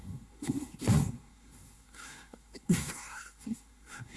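A man's short breaths and stifled chuckles into a headset microphone, the loudest about a second in. A couple of brief vocal sounds that rise and fall in pitch come near three seconds and again near the end.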